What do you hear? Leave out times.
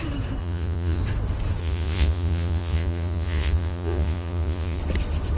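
Low, steady rumble of outdoor night ambience, with scattered light clicks and rustling.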